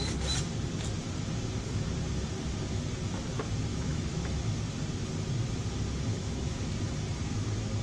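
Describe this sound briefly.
Cordless drill running in short bursts, its motor whine rising and falling.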